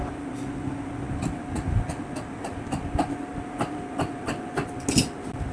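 Paper pattern and fabric being handled on a cutting table: light, irregular rustles and taps, with a slightly louder one a little past four and a half seconds in. Under them runs a steady low hum.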